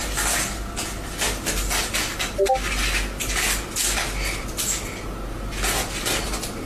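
Laptop keyboard clacking in irregular bursts of clicks, a few per second, over a low hum. A brief pitched blip about two and a half seconds in is the loudest moment.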